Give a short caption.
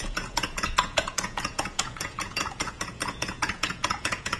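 Raw eggs being beaten by hand in a ceramic bowl.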